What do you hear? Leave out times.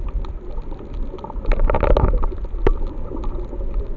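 Underwater water movement picked up by a camera in a waterproof housing: muffled sloshing and gurgling with irregular low thumps and scattered sharp clicks.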